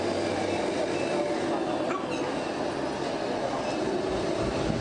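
Radio-controlled scale 6x6 dump truck driving, its motor and drivetrain giving a steady mechanical running noise.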